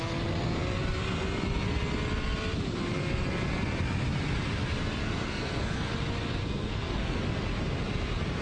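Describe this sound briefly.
Triumph Speed Triple's three-cylinder engine revving up and falling back again and again as the bike is ridden hard through a run of corners, its pitch sweeping up under throttle and down into each bend.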